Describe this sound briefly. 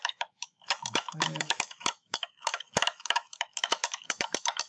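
Glass stir rod clinking and scraping against the inside of a glass beaker as salt is stirred into water, a fast, irregular run of ticks.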